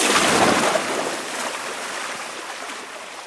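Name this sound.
rushing noise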